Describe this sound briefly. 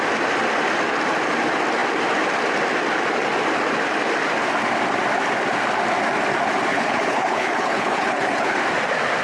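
Rocky mountain brook running over boulders and stones.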